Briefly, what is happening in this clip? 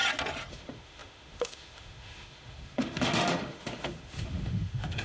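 A steel ladle and rambutan flesh knock and clatter against a metal bowl and a blender jar in irregular strokes.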